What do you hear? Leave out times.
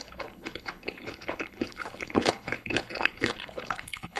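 Close-miked chewing and crunching of crispy, sauce-glazed Korean yangnyeom fried chicken, with wet, sticky mouth sounds and a steady run of crackles.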